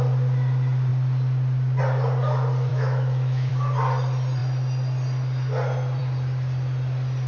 Pl. des Héros, Arras, France - Carillon - Beffroi - Arras
Arras (Pas-de-Calais)
Carillon du beffroi d'Arras - Ritournelles automatisées
l'heure - le quart-d'heure - la demi-heure - les trois-quart-d'heure